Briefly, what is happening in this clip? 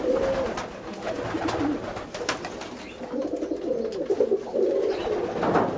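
Domestic roller pigeons cooing steadily in a small loft, a continuous low warbling murmur, with a few short sharp clicks among the coos.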